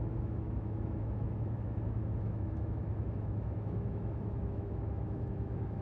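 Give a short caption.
Semi-truck engine and road noise heard from inside the cab at highway speed: a steady low drone, with faint tones that slowly fall in pitch.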